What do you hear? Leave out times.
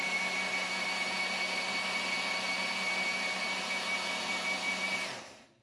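Countertop blender motor running steadily, puréeing chopped leafy greens and liquid into a smooth green juice.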